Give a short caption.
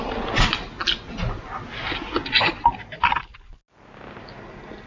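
A person eating at a table: chewing and biting, with many short irregular clicks and clinks of cutlery and plates.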